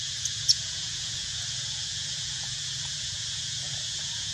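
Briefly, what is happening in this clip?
Outdoor ambience: a steady high hiss over a low hum.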